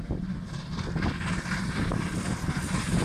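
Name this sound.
steam locomotive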